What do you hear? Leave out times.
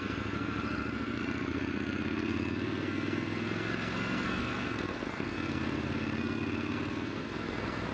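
Triumph Scrambler 1200 XC's 1200 cc parallel-twin engine under way, heard from the rider's seat.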